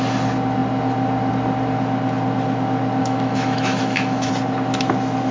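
Steady low hum made of several fixed tones, with faint clicks and rustles from a smartphone being handled, and one sharper tap a little after three and a half seconds in.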